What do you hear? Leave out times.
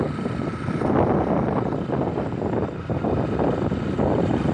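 Wind buffeting the microphone of a motorcycle in motion, a loud, even rushing with the engine running underneath.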